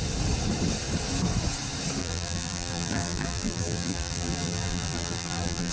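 Wind buffeting the microphone of a camera carried on a moving bicycle: a steady low rumble.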